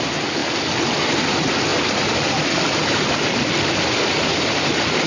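Flood-swollen river rushing steadily over rocks and rapids.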